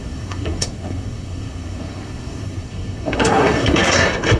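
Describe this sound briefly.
Dishwasher racks rattling as they slide on their rails, with a few light clicks from the cutlery basket.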